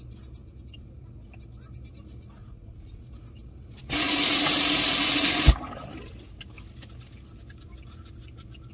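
Double-edge safety razor scraping in short, repeated strokes across a lathered scalp. About three and a half seconds in, a tap runs loudly for under two seconds to rinse the razor and ends with a sharp knock, then the faint scraping strokes resume.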